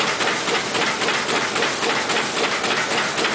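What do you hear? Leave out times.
Automatic roll-fed paper cup fan die-cutting machine running: a steady, fast, even clatter of repeated cutting strokes with a constant hiss.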